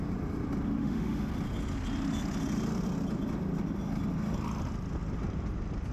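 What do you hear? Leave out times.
Racing go-kart engine running hard at speed, heard from the kart itself.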